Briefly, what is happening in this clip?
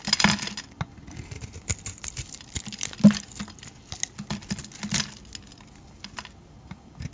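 Snap-off utility knife blade shaving a bar of soap: a crisp crackling scrape with each stroke as curls and crumbs break away. The strokes come in runs with short pauses between them.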